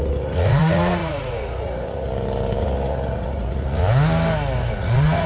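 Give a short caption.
Small handheld chainsaw cutting tree branches.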